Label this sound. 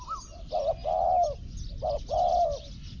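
dove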